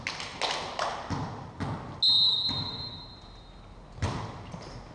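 Volleyball play on a hardwood gym floor: a quick series of sharp hits and thumps in the first two seconds, then a referee's whistle blown once, a steady high tone held for nearly two seconds, followed by a few more thumps, all with the echo of a large gym.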